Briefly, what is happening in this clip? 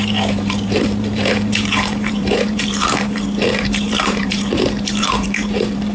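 Hard clear ice being bitten and crunched between the teeth.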